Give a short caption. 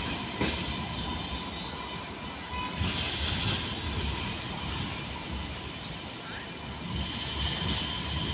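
Alstom Citadis light-rail tram rolling slowly past.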